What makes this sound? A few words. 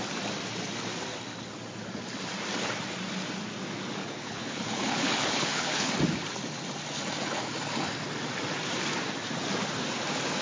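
waves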